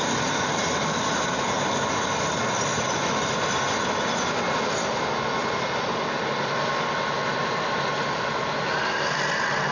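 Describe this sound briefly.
Diesel locomotive of the State Railway of Thailand running light, without a train, as it passes. This is the helper locomotive that banks the express trains over the mountain. Its engine runs steadily throughout.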